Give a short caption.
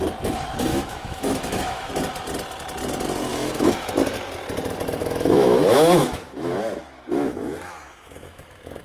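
Enduro dirt bike engine running with repeated throttle blips.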